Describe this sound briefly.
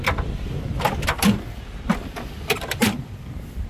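Tailgate of a 2019 GMC Sierra AT4 pickup being unlatched and lowered open.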